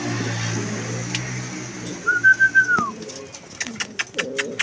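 Pigeons cooing, low and steady for the first couple of seconds, then a single higher whistle-like note, and near the end a quick run of sharp clicks among short low calls.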